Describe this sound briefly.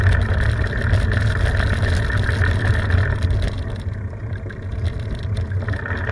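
Riding noise of a bicycle on a rough village road.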